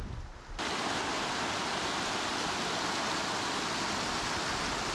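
Wind buffeting the microphone with a low rumble, which about a second in gives way abruptly to the steady rush of a small upland river tumbling over a rocky riffle, close by.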